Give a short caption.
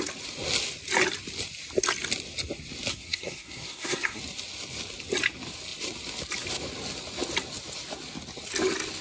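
Hand milking a Jersey cow.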